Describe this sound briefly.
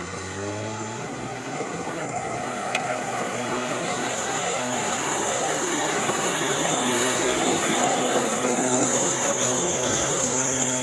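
Backhoe loader's diesel engine working.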